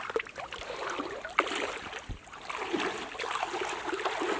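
Water splashing and trickling in irregular spurts, with one sharp, louder splash-like hit about one and a half seconds in.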